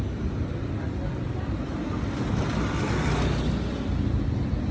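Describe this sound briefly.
Steady low rumble of street traffic.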